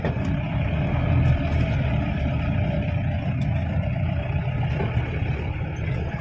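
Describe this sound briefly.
Mahindra Thar driving off-road over sandy ground, heard from inside the cab: a steady low engine and drivetrain rumble, with a few brief clicks and rattles along the way.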